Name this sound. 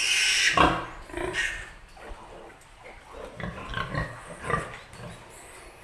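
piglet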